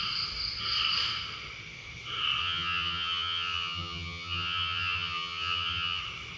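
An animal calling in a repeated pattern: about six bursts, each under a second to about a second long, with short pauses between, each burst holding a high and a lower pitch together.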